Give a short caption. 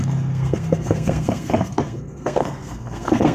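Scattered light clicks and knocks of metal car parts being handled.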